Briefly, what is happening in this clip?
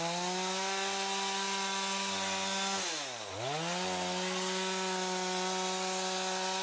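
Two-stroke chainsaw cutting a log into boards at full throttle.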